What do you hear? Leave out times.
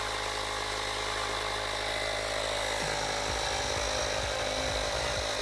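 Woscher 802D portable electric tyre inflator running steadily as it pumps up a car tyre.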